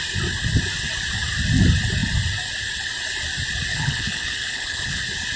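Heavy rain falling with a steady hiss, while strong wind buffets the microphone in low, uneven gusts, the strongest about one and a half seconds in.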